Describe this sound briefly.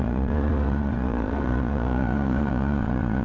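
Can-Am Outlander 1000 XT-P ATV's V-twin engine running while riding a dirt trail.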